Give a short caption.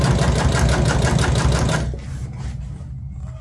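Industrial sewing machine top-stitching a seam in a vinyl seat panel, running in about six short bursts of fast, even stitching.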